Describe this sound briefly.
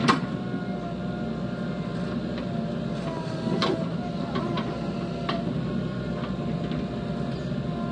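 JCB 3DX Plus backhoe loader working: diesel engine running with a steady whine that wavers slightly in pitch, and a few sharp metal clanks.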